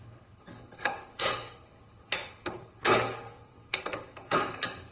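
Metal hand tool clicking and knocking against a motorcycle's rear shock linkage while a linkage bolt is worked free: about nine separate sharp metallic knocks at uneven spacing, each ringing briefly, the loudest near the end.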